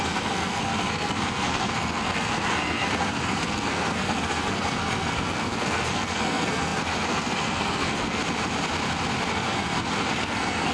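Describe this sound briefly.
Steady, loud cabin drone of a DHC-6 Twin Otter's two PT6A turboprop engines and propellers, heard from inside the cabin while the aircraft descends on approach.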